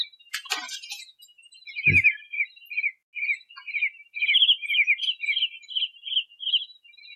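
A regular series of short, high chirps, about two a second, with a soft thud about one and a half seconds in.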